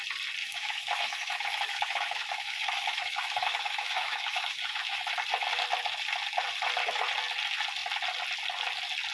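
Flour-coated chicken pieces deep-frying in hot oil in a steel wok: a steady sizzle full of small crackles and pops.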